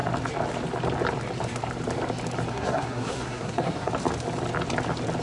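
A pot of water with small potatoes at a rolling boil, bubbling steadily with a constant crackle of small pops.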